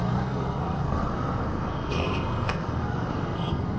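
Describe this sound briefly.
Steady city road traffic heard from a moving vehicle: engines running and tyre noise with a low rumble.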